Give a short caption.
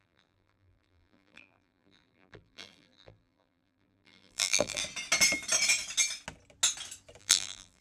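Glass bottles fed through the hole of a bottle bank, clinking and smashing inside the bin.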